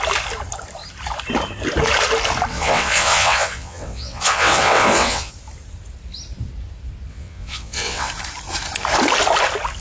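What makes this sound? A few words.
fish splashing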